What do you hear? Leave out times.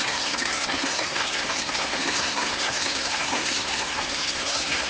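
A small waterfall, thin streams of water trickling and splashing onto rock into a shallow pool, with a steady, even splashing sound.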